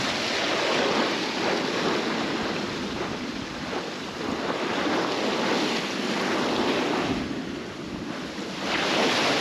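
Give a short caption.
Steep, short sea waves rushing and breaking around a small sailboat's hull in over 20 knots of wind, with wind buffeting the microphone.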